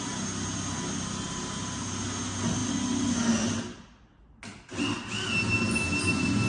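Cordless drill boring a hole through a kitchen cabinet door for a knob. It runs steadily for about four seconds, stops for about a second with a click, then starts up and runs again.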